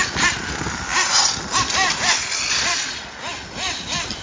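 Nitro-engined RC cars running on a track, their small glow engines revving up and falling back in short rising-and-falling bursts, about two a second.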